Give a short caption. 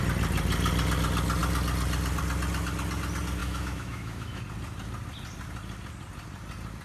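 1959 Ford Thunderbird's V8 idling steadily.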